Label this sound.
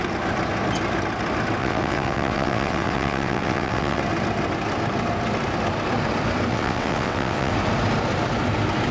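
tractor engine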